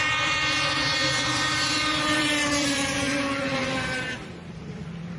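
Snowmobile engine running loud, its pitch slowly falling, then dropping off sharply about four and a half seconds in, leaving a quieter steady low engine hum.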